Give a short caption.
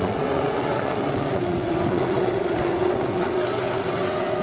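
Heavy diesel engine of a truck-mounted Skagit tower yarder running under load, its pitch stepping up and down as it works the cable drums.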